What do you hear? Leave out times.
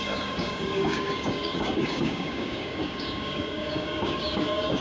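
ScotRail Class 385 electric train passing along the platform: a steady electric motor whine with the wheels clattering over the rails.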